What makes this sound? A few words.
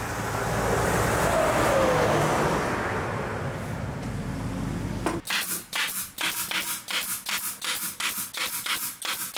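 nail gun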